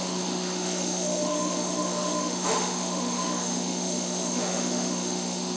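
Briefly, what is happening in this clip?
Cowen 60-frame honey extraction line running with a steady motor hum.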